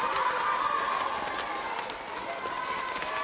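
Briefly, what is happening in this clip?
A crowd of schoolchildren chattering and calling out, with many running footsteps.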